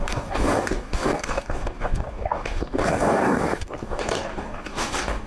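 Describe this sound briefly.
Close-miked slurping of saucy noodles in repeated bursts.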